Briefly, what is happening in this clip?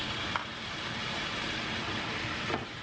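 Chicken and green peppers sizzling loudly in a frying pan as they are stirred with a wooden spatula.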